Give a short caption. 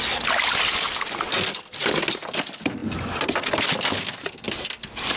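Irregular splashing and dripping with scattered clicks and clatter: a hooked largemouth bass churning the surface beside a boat and being lifted aboard by hand.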